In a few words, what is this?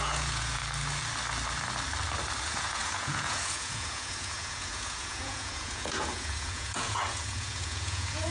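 frying food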